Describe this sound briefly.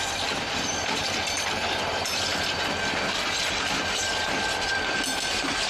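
EMD SD40-2 diesel locomotive sounding its chime air horn for a grade crossing: three blasts, the last the longest.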